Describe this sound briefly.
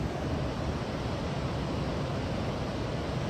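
Waterfall and river rapids in spate: a loud, steady rush of white water.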